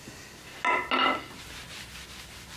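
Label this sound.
cloth rubbing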